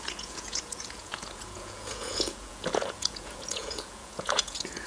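Close-miked mouth sounds: quiet chewing and swallowing, with small wet clicks, then sips of tea from a mug.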